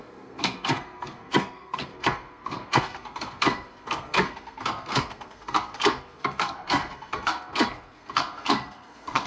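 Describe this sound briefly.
Hand-pumped 6-tonne hydraulic shop press being worked to press a new bearing into a motorcycle sprocket carrier.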